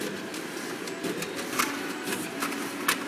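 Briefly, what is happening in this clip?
Sheet of paper being handled and folded on a table, with scattered crinkles and taps, over a steady low background hum.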